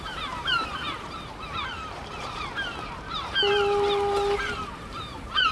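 A flock of birds calling over and over in many short, overlapping calls that fall in pitch, with a held steady tone lasting about a second a little after the middle.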